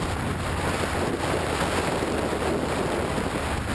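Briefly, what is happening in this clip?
Motorcycle riding at steady road speed: wind rushing over the microphone over a low, steady engine drone.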